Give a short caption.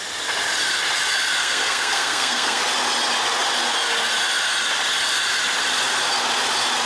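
A ten-car JR East E531-series electric multiple unit, made up of two five-car sets, passing by on the rails.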